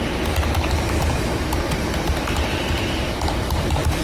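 Typing on a computer keyboard: an uneven run of key clicks.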